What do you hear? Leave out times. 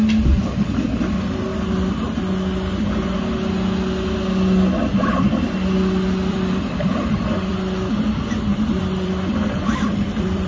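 Original Prusa i3 MK3 3D printer's stepper motors whining as the print head lays down layers of a large print.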